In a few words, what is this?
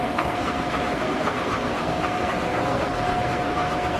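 background hum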